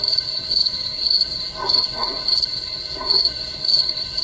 Carrapichana - Night ambiance Crickets Dogs Church
Night ambience recorded in Carrapichana (Celorico da Beira) with a tascam DR40. Crickets, dogs barking, curch bell. I believe that are crickets, please correct me if i'm wrong.
ambiance, barking, background, ambient, night, dogs, field-recording, ambience, celorico-da-beira, carrapichana, church, bell, portugal